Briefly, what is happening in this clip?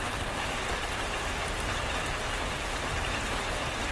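Steady rain, an even unbroken hiss with a low rumble underneath.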